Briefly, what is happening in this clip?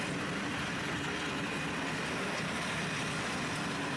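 A freight train's open-top wagons roll past at close range, their wheels rumbling on the track with many sharp clicks.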